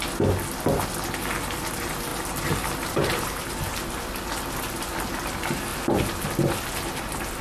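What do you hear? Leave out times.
Creamy tortellini and gorgonzola sauce simmering in a frying pan with a steady soft bubbling.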